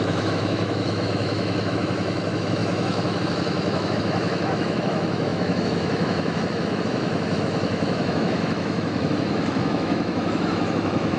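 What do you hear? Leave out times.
Diesel train engine running loud and steady.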